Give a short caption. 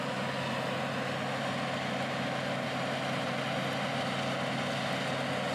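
Case IH Steiger Quadtrac tractor's 620 hp diesel engine running steadily under heavy load, pulling a deep ripper through drought-hardened ground, with rubber-track and tillage noise.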